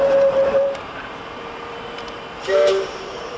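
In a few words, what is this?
tram horn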